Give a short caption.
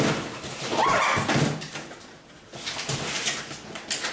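Cardboard packaging being handled: boxes rubbing and scraping against each other and flaps being folded open, in irregular rustles.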